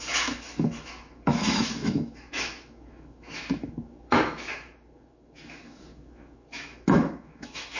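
Chef's knife chopping peeled cassava root on a wooden cutting board: about ten irregular chops with pauses between, the loudest three in the last few seconds.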